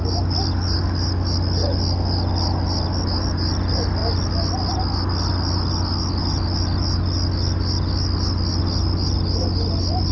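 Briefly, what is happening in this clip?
Crickets chirping steadily in a fast, even pulsing trill at night.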